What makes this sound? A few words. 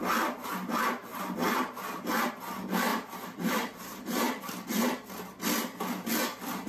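handsaw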